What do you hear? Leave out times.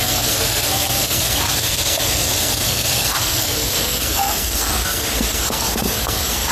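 Sausage, onions and asparagus frying in skillets, sizzling steadily.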